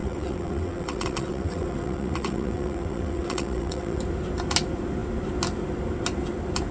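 A dozen or so faint, sharp clicks at uneven spacing, some in quick pairs, from a laptop's keys or touchpad buttons being worked through a settings dialog, over a steady low hum.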